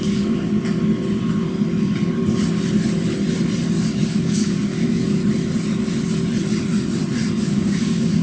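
Whiteboard eraser rubbed back and forth across the board, a run of repeated high swishes starting about two and a half seconds in, over a steady low hum.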